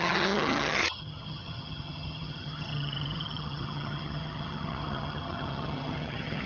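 A motor vehicle engine accelerating, its pitch rising, with loud rushing noise; it cuts off abruptly under a second in, leaving a quieter steady background.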